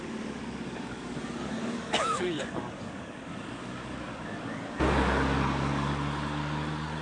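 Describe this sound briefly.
Road traffic: a car's engine and tyres grow louder as it passes.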